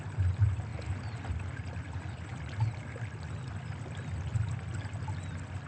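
Uneven low rumble of wind buffeting the microphone outdoors, with small gusty swells and only faint background noise above it.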